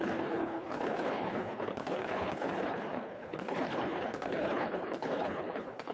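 Fireworks going off: a dense crackling haze with sharp bangs about once a second.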